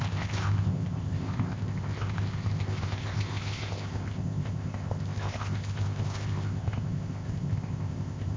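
Small waves lapping softly on a sandy shore, a few gentle washes over a steady low hum.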